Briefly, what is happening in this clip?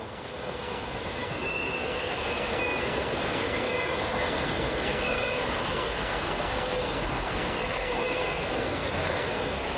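Autorack freight cars rolling past at close range: a steady loud rumble and rattle of wheels on the rails, with short high-pitched wheel squeals coming and going.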